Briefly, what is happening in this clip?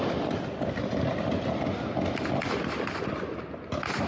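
Gunfire in a street shootout: a rapid string of shots.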